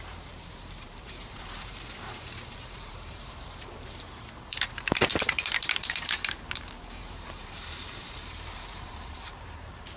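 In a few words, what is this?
spray can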